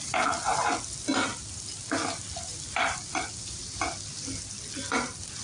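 Spatula stirring and scraping minced mutton and chopped guar (cluster) beans frying in oil in a karahi: about ten irregular scraping strokes over a steady light sizzle.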